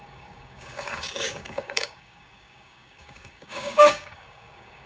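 Small parts and tools being handled on a cutting mat: a second of soft rustling and scraping, then one sharp clack about four seconds in with a brief ringing note.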